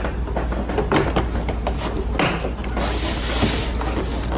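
Plastic car door trim panel being pressed and slid into place against the door: a few sharp knocks, the loudest about halfway through and another at the very end, and a scraping rub about three seconds in.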